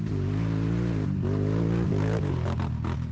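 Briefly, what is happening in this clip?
Can-Am Renegade ATV engine revving hard and dropping back again and again as it is ridden along a sandy trail, heard from on board.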